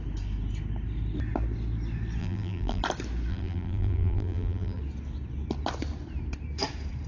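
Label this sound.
cricket bat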